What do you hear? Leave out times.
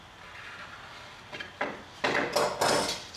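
Wooden boards and hand tools handled on a workbench.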